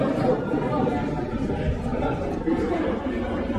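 Many people chatting at once in a large chamber, a steady murmur of overlapping voices with no single speaker standing out.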